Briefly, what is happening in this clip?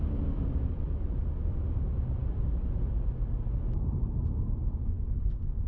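Supercharged 6.0-litre LS2 V8 of a 2006 Pontiac GTO with a Magnuson TVS2300 blower, heard from inside the cabin. It cruises steadily.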